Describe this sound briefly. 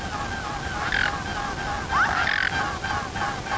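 Waterfowl calling: a continuous run of rapid honking calls.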